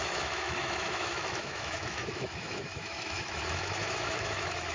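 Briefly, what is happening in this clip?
Diesel engine of a backhoe loader running hard under load as the machine climbs out of a flooded pit.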